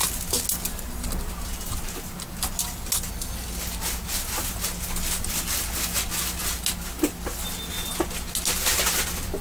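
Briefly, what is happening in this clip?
Plastic and metal parts of a Brother DCP-T710W inkjet printer being handled and fitted back into its chassis by hand: scattered clicks, taps and short rattles, over a steady low hum.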